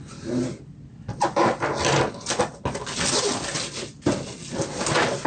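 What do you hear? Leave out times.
Unpacking a cardboard kit box by hand: cardboard sliding and scraping, plastic bags crinkling, and loose Lego bricks clicking and rattling inside their bags.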